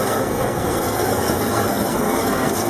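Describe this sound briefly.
Sikorsky S-61N helicopter flying low and close, its main rotor and twin turboshaft engines running at flight power in a steady, loud rotor-and-turbine noise.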